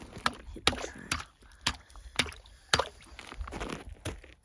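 Water sloshing in an ice-fishing hole as a tip-up line is pulled up by hand, with irregular sharp clicks and crunches from hands and boots on the icy snow.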